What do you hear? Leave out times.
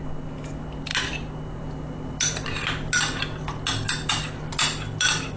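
Metal spoon clinking and scraping against a small glass bowl as yogurt starter is spooned out of it. Two single clinks come first.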